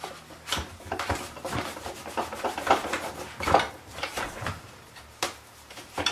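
Wet paper towel scrubbing the plastic detergent drawer of an Electrolux front-loading washer: irregular rubbing and scraping with light knocks of the plastic, starting about a second in.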